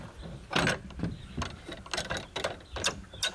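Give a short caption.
Irregular sharp clicks and knocks from handling a sliding compound miter saw with its motor off.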